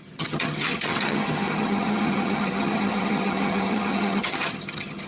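HP DeskJet 2130 inkjet printer starting a print job: a few clicks, then its motor runs with a steady hum for about three seconds, a couple more clicks, and it stops. The pick rollers fail to draw the paper in, and the printer reports this as a paper jam.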